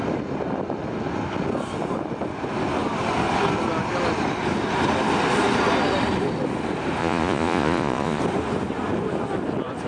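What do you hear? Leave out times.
Diesel engines of KrAZ six-wheel army trucks running as a convoy drives by at low speed, towing artillery pieces, with tyre and road noise.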